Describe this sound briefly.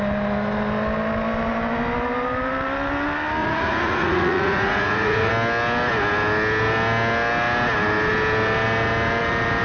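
Suzuki GSX-R600 K4's inline-four engine under hard riding on track.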